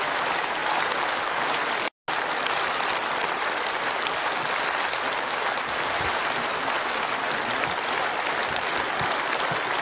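Large theatre audience applauding steadily, a dense even clatter of many hands clapping. The sound drops out completely for a split second about one and a half seconds in.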